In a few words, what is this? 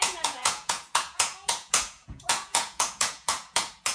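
clapping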